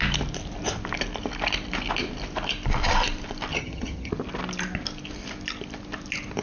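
Close-miked mouth sounds of a person biting into and chewing a stuffed flatbread wrap: irregular wet clicks, smacks and small crunches.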